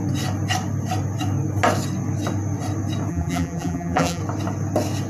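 Wooden spatula stirring grated coconut as it roasts in a metal pan: a soft, continuous scraping of the spatula through the coconut and along the pan, with two sharp knocks of the spatula on the pan about two and four seconds in.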